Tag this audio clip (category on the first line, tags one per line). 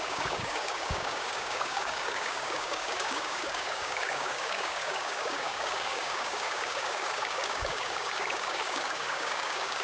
Soundscapes > Nature
liquid
stream
water
flow
flowing
brook